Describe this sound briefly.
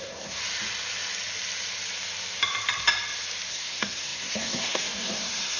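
Diced onion and tomato sizzling in hot oil in a nonstick pot, stirred with a wooden spoon that scrapes and knocks against the pan.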